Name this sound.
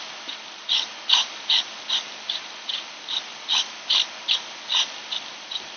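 servo motor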